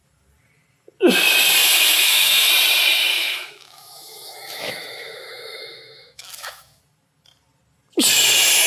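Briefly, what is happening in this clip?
A man breathing hard and in rhythm during a push-up exercise.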